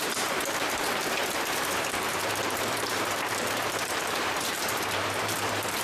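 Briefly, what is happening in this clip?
Air hose chuck on a dirt bike tire's valve stem, inflating the newly mounted tire.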